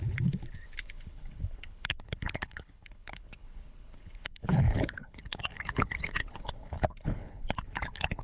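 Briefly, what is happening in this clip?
Water gurgling and rushing with scattered clicks and low swells, heard underwater and at the surface as a diver swims.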